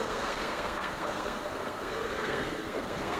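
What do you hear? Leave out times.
Steady splashing and sloshing of water churned up by a herd of African elephants and their calves wading and swimming.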